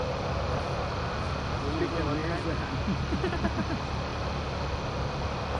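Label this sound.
voices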